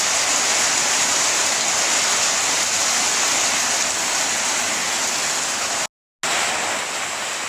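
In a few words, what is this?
rain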